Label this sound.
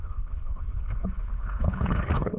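water splashing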